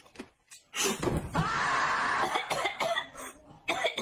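A person coughing hard and sputtering: a sudden loud cough about a second in, then a strained, rasping cough-out held for about a second and a half, and shorter coughs and gasps near the end.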